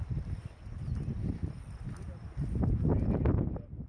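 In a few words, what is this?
shotgun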